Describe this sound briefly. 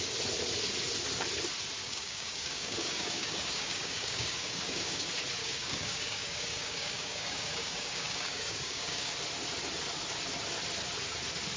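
Water running steadily from a hose onto a wet fish-cleaning board, with a few short knife clicks and scrapes as a rockfish is scaled and gutted.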